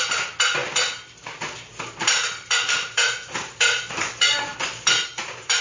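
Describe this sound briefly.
A class of children playing small homemade percussion instruments made from recycled materials together: dense, rapid rhythmic clicking and clacking, with a bright ringing tone joining in short passages several times.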